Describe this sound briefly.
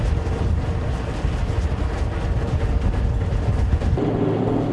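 Heavy-lift helicopter hovering with a load on a long line, its rotor chopping in a fast steady beat over the turbine's drone.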